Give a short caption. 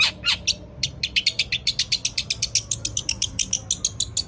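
Caged long-tailed shrike (cendet) singing in its sparrow-mimicking style.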